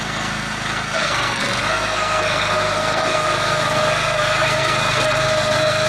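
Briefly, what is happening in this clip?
Small petrol engine of a walk-behind lawn core aerator running steadily while the machine is pushed across the lawn pulling plugs.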